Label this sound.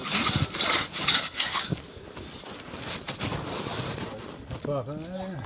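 crosscut saw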